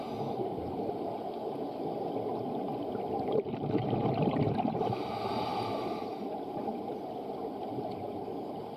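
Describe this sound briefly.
A scuba diver breathing through a regulator underwater, heard as a continuous gurgle of bubbles.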